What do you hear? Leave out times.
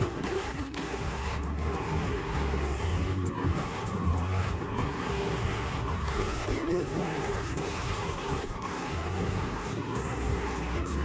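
Pontiac G8 sedan doing donuts.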